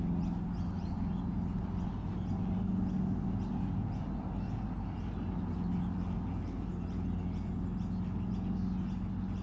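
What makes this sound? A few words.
ambient hum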